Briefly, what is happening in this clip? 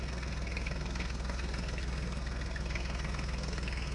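Tractor engine idling steadily with an even, rapid beat, a recorded engine sound laid over the toy scene and unchanged across the picture cuts.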